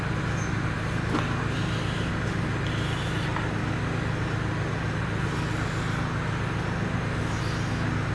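Steady low hum of background noise, with a few faint squeaks of a felt-tip marker drawing lines on a whiteboard.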